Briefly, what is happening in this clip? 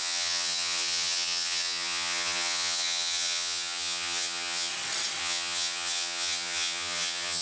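Angle grinder grinding titanium tongs clamped in a vise, its motor whine wavering as it bites into the metal.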